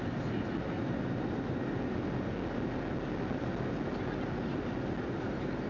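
Boeing 737-700's CFM56 jet engines and its wheels rolling on the runway, heard from a cabin seat over the wing: a loud, steady rumble during the takeoff roll.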